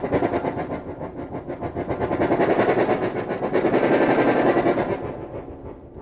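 Bayan (Russian button accordion) sounding a low cluster chord with rapid bellows-shake tremolo, so the chord comes as a fast pulsing stream. It swells and ebbs in waves, loudest about four seconds in, then fades away near the end.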